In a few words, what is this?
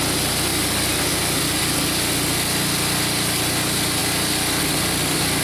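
air compressor engine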